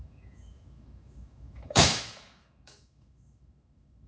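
A single shot from a Daisy 2003 CO2 pellet pistol, a sharp crack that dies away over about half a second, with a faint click just under a second later.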